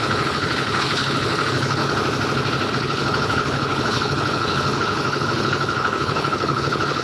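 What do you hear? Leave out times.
Engine of a drum concrete mixer with a skip-loader hoist running steadily, with a constant hum and a dense mechanical rattle.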